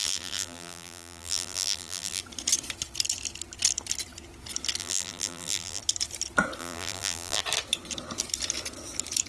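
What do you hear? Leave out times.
Small plastic clicks and snaps of a Transformers Siege Chromia action figure's joints and parts being moved by hand during transformation.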